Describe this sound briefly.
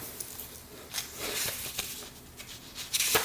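Paper being handled close by: irregular rustling and crinkling on and off.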